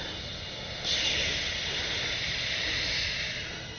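Compressed air hissing from a shop air hose's chuck into a riding-mower tire, inflating it to seat the tire's beads on the rim. The hiss jumps louder about a second in and eases off near the end.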